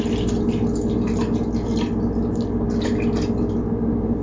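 Milk pouring in a stream from a carton into a stainless steel pot of milk, splashing irregularly.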